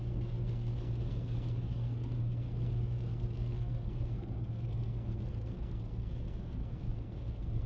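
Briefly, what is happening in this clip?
Inside the cabin of a 1997 Chevrolet Corsa Wind at highway speed: heavy rain hissing on the roof and windscreen and wet-road tyre noise over the steady drone of its 1.0 MPFI four-cylinder engine.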